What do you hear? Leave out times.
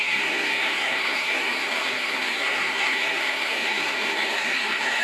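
Abrasive cut-off (chop) saw grinding through steel reinforcing bars, a steady loud whine with a shower of sparks. The whine slowly sinks in pitch as the disc bears down on the steel.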